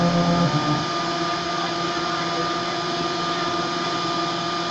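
Homemade 3D printer running a print: its stepper motors whine in short stepped pitches as the print head moves, over a steady whirring hiss with a thin high tone. The stepper tones fade about a second in, leaving mostly the steady whir.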